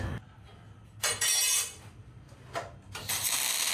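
MIG welder striking tack welds. A short burst of arc crackle comes about a second in, a brief blip near three seconds, then a longer steady arc crackle from just after three seconds.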